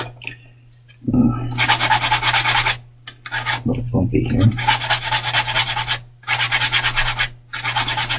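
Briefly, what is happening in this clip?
Sanding stick rubbed back and forth against a small plastic model part, cleaning up the sprue stubs after the part was cut from the tree.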